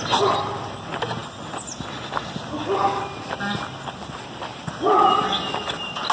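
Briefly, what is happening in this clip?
Sheep bleating.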